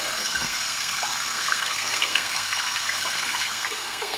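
Water running steadily from a bathroom faucet into a sink with its drain plug closed, the stream pouring into the rising water as the basin fills.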